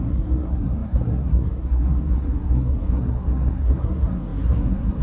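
Dutch barge's diesel engine running steadily under way, a constant low hum with no change in speed.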